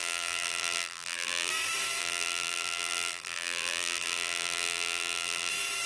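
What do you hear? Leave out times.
Electric hand drill boring holes into a hardwood block, its motor whining steadily.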